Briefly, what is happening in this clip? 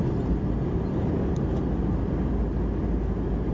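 Cabin noise of a jet airliner rolling fast along the runway: a loud, steady rumble of engines and wheels, heard through the fuselage.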